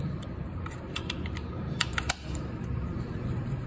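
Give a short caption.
Irregular sharp plastic clicks and taps from a Dell KM117 wireless mouse being handled while its battery is fitted, a few of them louder, over a steady low rumble.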